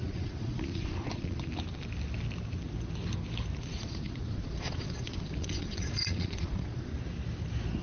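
Metal spoon faintly scraping and tapping on a ceramic plate as it cuts into a glazed cinnamon roll, with one sharp clink of spoon on plate about six seconds in.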